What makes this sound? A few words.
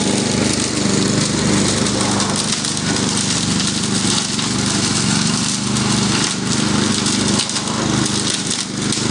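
lawn mower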